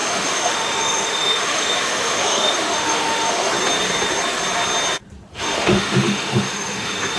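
Dyson V8 cordless vacuum cleaner running steadily with a high whine while its attachment works over carpeted stairs. It cuts off suddenly about five seconds in, then comes back with a few low knocks.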